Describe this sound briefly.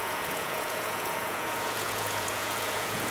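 Steady rain falling, an even hiss, with a faint low hum underneath.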